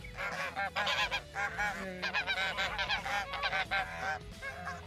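A flock of domestic geese honking, with many overlapping calls that thin out near the end.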